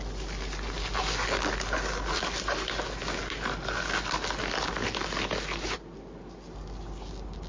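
Thermal stencil paper being cut with scissors and handled in nitrile-gloved hands: a run of crinkling and sharp snips that stops abruptly about six seconds in.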